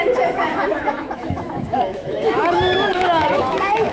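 People talking, with voices overlapping in chatter; one voice stands out most clearly a little past the middle.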